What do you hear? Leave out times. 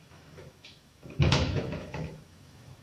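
A door being handled and pushed open.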